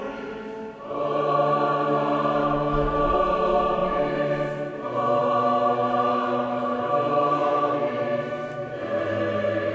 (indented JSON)
{
  "title": "clervaux, church, mass",
  "date": "2011-07-12 22:53:00",
  "description": "The church organ and choir at the Mother Gods Procession day.\nClervaux, Kirche, Messe\nDie Kirchenorgel und der Chor bei der Muttergottesprozession. Aufgenommen von Pierre Obertin im Mai 2011.\nClervaux, église, messe\nL’orgue de l’église et la chorale le jour de la procession de la Vierge. Enregistré par Pierre Obertin en mai 2011.\nProject - Klangraum Our - topographic field recordings, sound objects and social ambiences",
  "latitude": "50.06",
  "longitude": "6.03",
  "altitude": "358",
  "timezone": "Europe/Luxembourg"
}